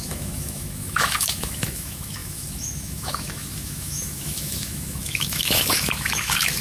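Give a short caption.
Hands working through wet mud and shallow water: scattered squelches, small splashes and drips, over a low steady hum.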